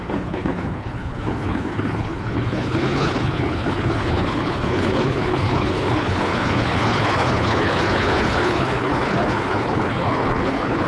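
City street traffic noise with a passing vehicle that swells to a peak about two-thirds of the way through and then eases off.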